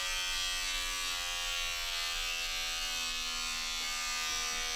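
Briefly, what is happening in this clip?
Electric beard trimmer buzzing steadily as it is run over a beard.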